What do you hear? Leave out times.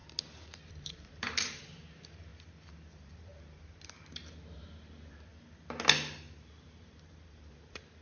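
Handling noises of plastic lipstick and lip balm tubes: several sharp clicks as caps are pulled off and pieces set down, with two longer scraping sounds.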